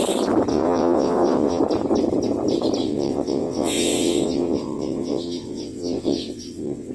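Common myna nestlings give three short, harsh, hissing begging calls: at the start, about four seconds in and near the end. Between them runs a fast, even chirping at about four a second, over a low rushing background noise that fades in the second half.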